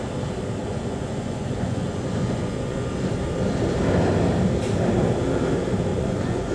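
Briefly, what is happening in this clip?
JR Shikoku 8000 series electric trains at a station, heard from inside a car.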